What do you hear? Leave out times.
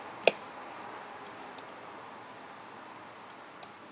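Scattered computer mouse clicks, several in quick pairs, over near-silent room hiss.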